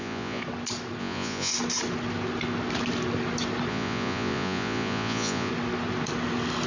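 Boiled crawfish being sucked and peeled by hand: short wet smacks and small clicks of shell, several in the first half and fewer later, over a faint steady hum.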